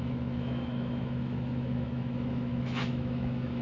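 A steady low electrical hum. A faint brief rustle comes about three seconds in.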